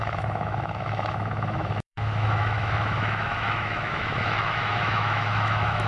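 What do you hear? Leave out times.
Airbus AS532 AL Cougar twin-turboshaft helicopter in a low hover, running steadily, with a strong low rotor hum over a wide rushing noise.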